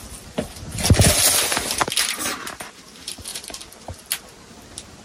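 Mostly near silence. There is a soft thump about a second in, then faint scraping and crackling of dry earth and clothing for about a second as a hand and arm feel inside a hole in a crumbly soil cliff. A few faint ticks follow.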